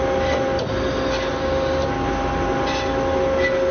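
Hyd-Mech S-20A horizontal band saw running: a steady machine hum of several even tones over a low rumble, with a few faint ticks.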